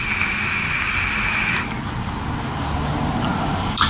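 A draw through a rebuildable tank atomizer vape: a faint, steady airy hiss with a thin high whistle of air through the tank, stopping about two seconds in, followed by a softer breath.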